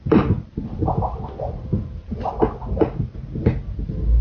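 A knife cutting down through a baked banana loaf cake: the crust crunching softly, with a string of small clicks and knocks as the blade works through and meets the plate.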